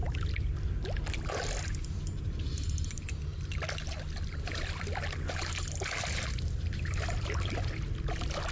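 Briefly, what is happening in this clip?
Creek water splashing and trickling in irregular bursts over a steady low rumble.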